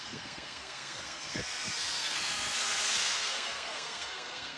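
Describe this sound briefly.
Radio-controlled model jet flying a pass over the runway.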